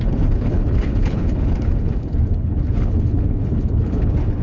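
Steady road noise inside a moving VW T4 Syncro van on a gravel highway: a dense low rumble of engine and tyres.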